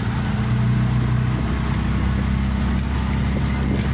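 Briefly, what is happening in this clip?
Auto-rickshaw engine running while the three-wheeler drives along a dirt track, heard from inside the cabin. Its pitch steps up and down as the speed changes.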